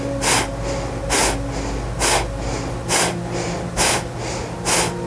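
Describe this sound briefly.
Kapalabhati (breath of fire) breathing.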